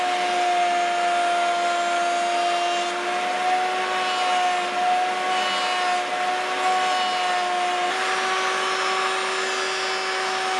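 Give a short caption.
Woodworking machinery with dust extraction: a steady motor whine.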